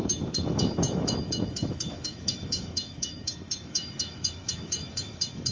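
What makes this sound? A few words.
level crossing bell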